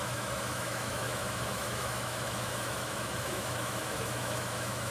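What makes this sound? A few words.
machine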